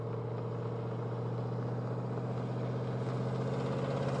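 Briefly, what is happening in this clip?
Engine of a vintage starting-gate car running steadily and growing louder as it leads the field of trotters toward the camera.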